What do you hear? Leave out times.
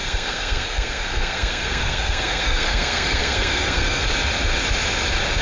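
Ocean surf breaking on rocks below: a steady rushing hiss with a low rumble that rises and falls unevenly.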